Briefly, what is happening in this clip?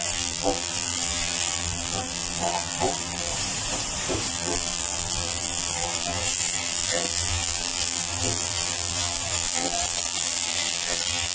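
Minced pork sizzling in a dry non-stick pan without oil, the hiss slowly growing louder as it cooks. A plastic spatula scrapes and taps against the pan at irregular intervals while stirring.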